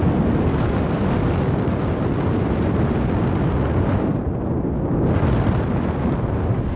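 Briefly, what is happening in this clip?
Wind rushing over the microphone during paraglider flight.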